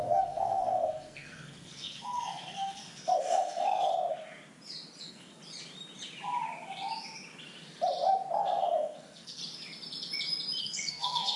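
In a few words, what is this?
dove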